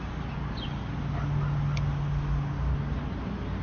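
A steady low engine hum from a vehicle in the background, louder for about two seconds in the middle, with a small click about two seconds in and a few faint bird chirps.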